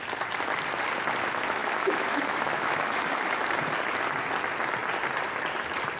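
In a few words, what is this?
applause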